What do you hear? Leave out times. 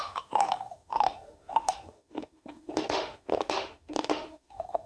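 Crunching and chewing of a piece of white clay eaten raw.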